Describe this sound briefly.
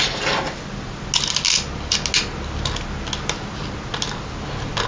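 Scattered small clicks and taps of 3D-printed plastic clock parts being handled, pressed together and set down on a wooden tabletop.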